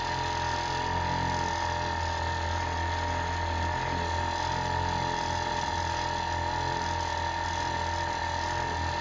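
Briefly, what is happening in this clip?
1948 Evinrude Sportsman 1.5 hp two-stroke outboard motor running steadily, pushing a small boat along.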